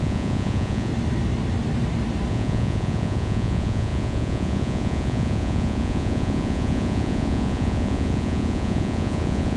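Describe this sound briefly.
Cabin noise of a high-wing light airplane in flight: the engine and propeller make a steady, loud low drone over a hiss of rushing air.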